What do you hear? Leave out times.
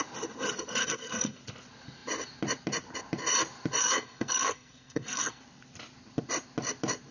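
A plastic scratcher tool scraping the coating off a scratch-off lottery ticket in many short, quick strokes with brief pauses.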